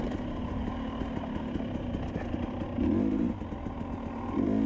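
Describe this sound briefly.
Two-stroke dirt bike engine being ridden on a rough trail.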